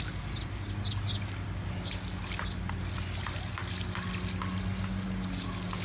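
Water from a garden hose splashing and trickling onto a wet concrete driveway, with a steady low hum underneath.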